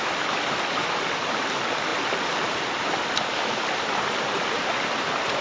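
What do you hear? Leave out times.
Steady, faint rush of flowing water like a stream, with a few faint ticks over it.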